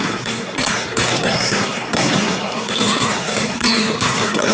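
Basketball bouncing on a gym floor: repeated, irregularly spaced thuds over the background noise of the game.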